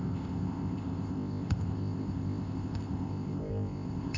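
Steady low hum of kitchen ventilation, with a few light clinks of a metal fork against a ceramic bowl, one about two seconds in and a cluster near the end.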